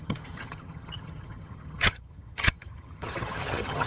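A few short, sharp knocks and clicks, the two loudest about two seconds in and a little over half a second apart, followed by a steady hiss of wind and water noise.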